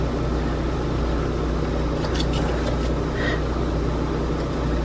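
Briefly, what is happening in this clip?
Steady low machine hum.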